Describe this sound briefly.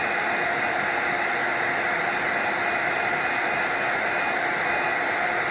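Small handheld hot-air blower running steadily with a whirring fan whine, warming the adhesive pad of a helmet chin mount before it is pressed on.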